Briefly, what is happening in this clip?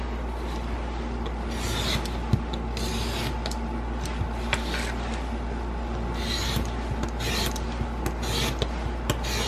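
Snap-off utility knife blade slicing through thin printed paper strips against a hard tabletop.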